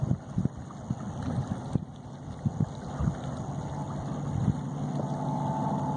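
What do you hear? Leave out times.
Wind buffeting the microphone.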